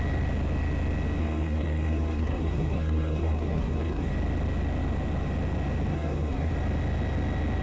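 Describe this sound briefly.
Helicopter engine and rotor noise heard from on board, a steady unbroken low hum with thin high tones held constant over it.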